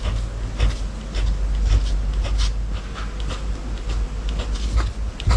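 Black fineliner pen scratching faintly on paper in many short, quick strokes.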